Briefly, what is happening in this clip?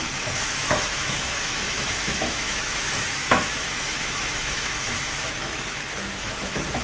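Vegetables and peanuts stir-frying in a hot pan, sizzling steadily. A few sharp clicks of the spatula against the pan come through.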